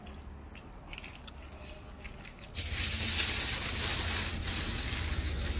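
Hands tearing apart a pit-roasted whole goat, with soft tearing and crackling of the meat and crust. About two and a half seconds in, a louder, steady rushing noise with a deep rumble takes over.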